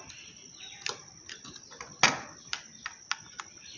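A scattering of light, irregular clicks and taps from a plastic bulb holder and a screwdriver being handled as wires are fixed to the holder's terminals, the loudest click about two seconds in.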